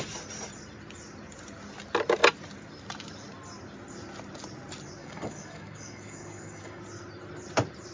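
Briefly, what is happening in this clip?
Sharp plastic clicks and knocks at irregular intervals as a Toyota Tundra's plastic headlight assembly is worked free of its plastic body mounts and handled.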